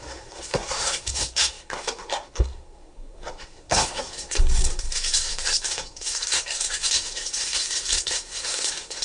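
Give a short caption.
Crinkling and rustling of a trading card hobby box and its foil packs being handled and opened, with irregular clicks and crackles. There are a few low thumps.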